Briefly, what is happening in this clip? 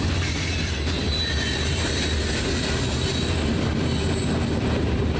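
Covered hopper cars of a freight train rolling past close by: a steady rumble and clatter of steel wheels on the rails.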